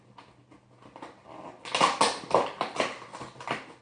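Cardboard and plastic packaging of an advent calendar being torn open and unwrapped: a quiet start, then a dense run of sharp crackles and rustles from about two seconds in.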